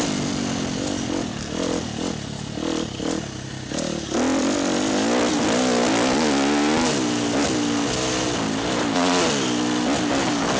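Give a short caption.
Dirt bike engine revving up and dropping off again and again as it accelerates, shifts and backs off, heard close from on board the bike.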